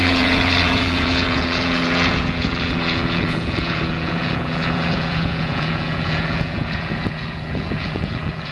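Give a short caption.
Single-engine piston propeller airplanes flying past: a steady engine and propeller drone.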